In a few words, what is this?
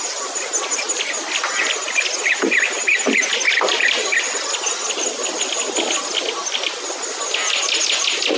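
birds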